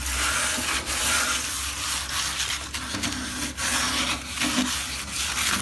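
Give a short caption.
Sandpaper rubbed by hand in rapid back-and-forth strokes over a cello's varnished wooden body, a light scuff-sanding so the next coat of finish will stick.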